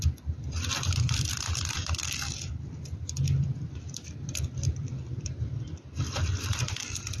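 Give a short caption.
Budgerigar pecking at a millet spray, cracking and husking the seeds with its beak: a run of quick, irregular dry clicks and small rustles, over a low steady hum.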